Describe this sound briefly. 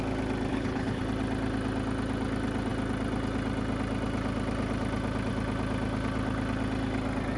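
Iseki TPC15 crawler tractor's three-cylinder diesel engine idling steadily.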